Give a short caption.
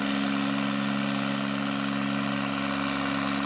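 Diesel engine of a Fendt compact tractor running hard under load while pulling a weight-transfer sled. Its steady note sinks slowly.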